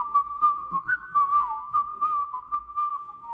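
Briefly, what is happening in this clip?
A whistle-like tone warbling around one pitch.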